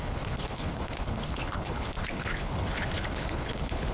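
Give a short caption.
Campfire crackling.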